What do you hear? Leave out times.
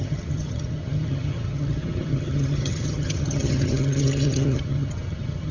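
Stir-fry of water spinach and meat sizzling in a nonstick pan.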